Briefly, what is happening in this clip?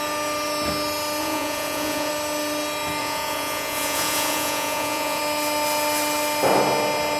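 Semi-automatic pet pack baler's electric motor running with a steady hum.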